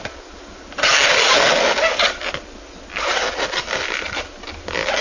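Inflated 260 latex balloons of a twisted balloon sculpture rubbing against each other and the hands as it is handled, in three short spells.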